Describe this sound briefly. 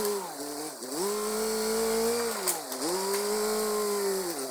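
An engine running at high revs.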